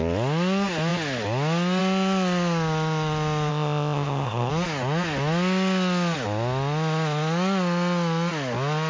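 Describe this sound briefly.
Stihl two-stroke chainsaw revving and cutting through an oak stem, its pitch sagging under load and picking back up as the throttle is worked, over and over for most of the stretch.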